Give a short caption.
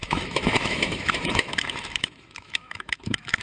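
On-board crash noise inside a small aircraft.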